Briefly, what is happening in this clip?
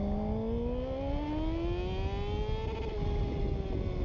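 Honda CBR 600 F3's inline-four engine under way at speed.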